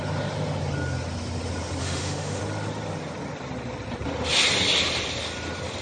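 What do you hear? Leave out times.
A truck engine running.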